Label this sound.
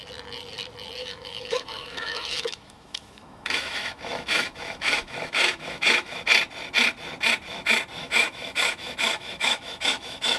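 axe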